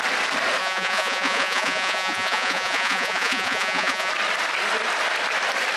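Stadium crowd of football supporters applauding steadily at full time, with crowd voices mixed in.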